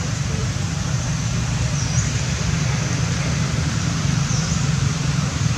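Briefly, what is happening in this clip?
Steady outdoor background noise.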